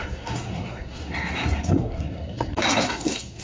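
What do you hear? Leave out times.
Hands rubbing a thick marinade into a whole raw lamb carcass: irregular wet squelches and slaps of palms and fingers on the coated meat.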